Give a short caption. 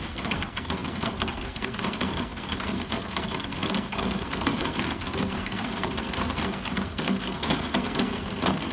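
Moderate summer rain falling on a roof window: a steady, dense stream of small drop impacts ticking on the pane.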